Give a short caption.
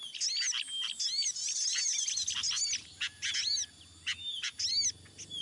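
Bird-lure recording: a dense, noisy chorus of small songbirds chirping rapidly without a break, mixed with sooty-headed bulbul calls, a sound used to draw small birds in.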